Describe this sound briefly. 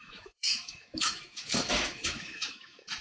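Sharp clicks from a pipe lighter being handled and lit.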